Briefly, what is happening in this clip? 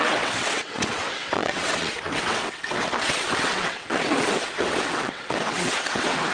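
Skis crunching and squeaking over hard-packed, frozen snow on a snowmobile track, a dense run of irregular crackles.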